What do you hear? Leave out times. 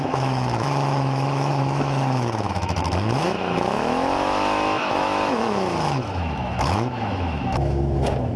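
Demolition derby car engines heard from just above the open engine bay, revving up and down again and again as the cars back up and charge.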